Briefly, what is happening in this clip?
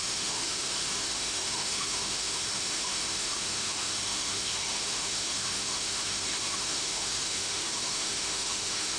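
Aquarium equipment running steadily: an even rush of moving water with a low, steady hum beneath it.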